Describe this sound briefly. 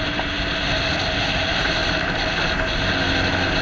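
A vehicle engine running steadily while under way.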